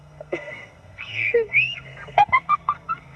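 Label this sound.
children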